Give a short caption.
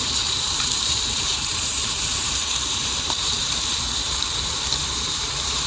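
Potatoes with tomato and onion sizzling in a metal pan over a grill.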